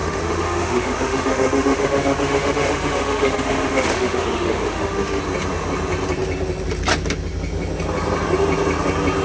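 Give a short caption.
PT Cruiser's engine running and revving while the car is driven out of a stuck spot, its note rising slowly, falling.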